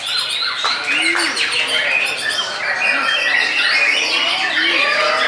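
White-rumped shama (murai batu) singing a fast, varied run of whistles and chirps, with more birdsong overlapping it.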